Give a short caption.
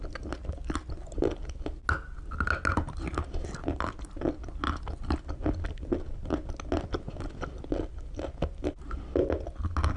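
Close-miked crunching and chewing of hard chalk and clay pieces: irregular crisp snaps and crackles as pieces are bitten and ground between the teeth.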